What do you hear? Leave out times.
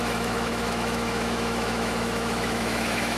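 Ford N-series tractor's four-cylinder flathead engine running steadily as the tractor drives along a road. It is running well.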